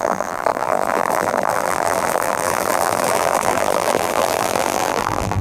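Tyres of a 2017 Chrysler Pacifica minivan crunching over gravel as it pulls away, a dense crackling. About five and a half seconds in, this gives way to the low rumble of road noise inside the moving van.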